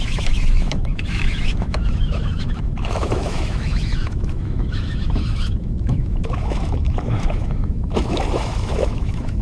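A hooked redfish thrashing and splashing at the surface beside a kayak, in several bursts, over a steady low rumble of wind on the microphone.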